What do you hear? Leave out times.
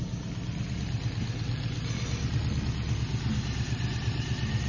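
Chevy V8 with a Killshot throttle-body fuel injection idling steadily on an engine run stand, its ignition timing set at about 15 degrees before top dead center.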